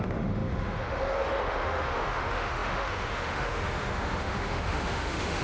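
A huge wave of water surging across a lake and crashing over a rocky shore: a loud, continuous rushing noise.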